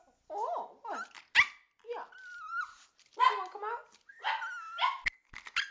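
Yorkshire terrier giving a string of about ten short, gliding yaps and barks, with one longer drawn-out whine partway through: demanding vocalising, which the owner takes as the dog wanting something, perhaps to eat again.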